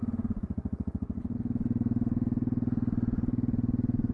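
Yamaha Grizzly ATV's single-cylinder engine running, its note shifting about one and a half seconds in and then holding steady.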